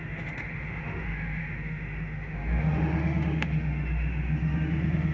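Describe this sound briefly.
Fuel-injected 6-litre V8 of a 1967 Camaro running steadily at low revs, heard from inside the car.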